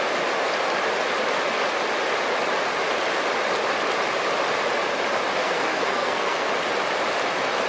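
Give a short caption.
Shallow, clear mountain stream running steadily over cobbles and rounded stones.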